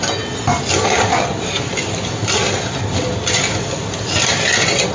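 Metal spatula scraping and stirring across the bottom of a steel pan of sugar and water, in irregular strokes with a few sharper ticks, as the sugar is melted for syrup.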